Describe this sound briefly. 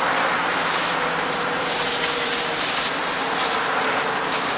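Scania N230UD Enviro400 double-decker bus on the move, heard from the front of the upper deck: a steady engine drone with road noise and occasional rattles of the bodywork.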